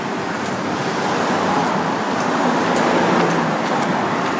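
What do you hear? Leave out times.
Street traffic noise.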